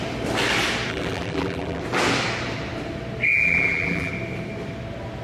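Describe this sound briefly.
Hockey play echoing in a large rink.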